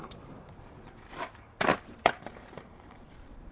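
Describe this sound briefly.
Skateboard on asphalt.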